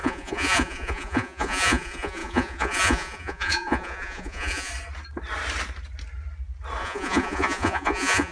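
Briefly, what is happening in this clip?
McDonald Imperial Super Diesel single-cylinder engine being turned over by hand crank without firing.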